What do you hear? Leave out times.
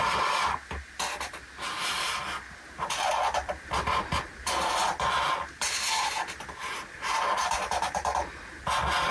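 Felt-tip marker drawing lines on the paper page of an activity book: faint scratchy strokes in short bursts with brief pauses between them.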